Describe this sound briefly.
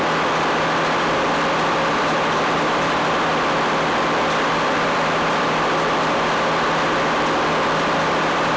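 Detroit Diesel 6-71 two-stroke diesel engine running steadily at an even speed, loud and unchanging.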